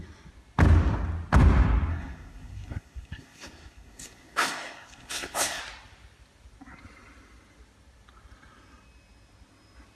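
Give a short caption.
Boot lid of a BMW M4 being shut.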